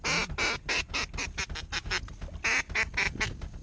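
Ducks quacking: loud, short quacks in quick runs of several a second, with short breaks between the runs.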